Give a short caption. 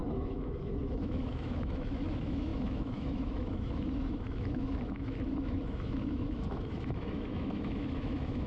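A vehicle engine running steadily under wind noise on the microphone.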